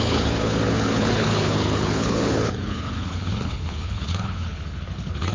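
A Can-Am (BRP) Outlander 1000 ATV's V-twin engine running hard under load as the quad ploughs through deep muddy water, with a loud rush of spraying water. About two and a half seconds in, the sound changes abruptly to a lower, steadier engine note with less splash, as the quad wades slowly through shallower water.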